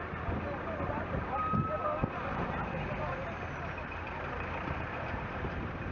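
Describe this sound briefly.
Roadside traffic sound of motor vehicle engines mixed with people talking, broken by two abrupt cuts.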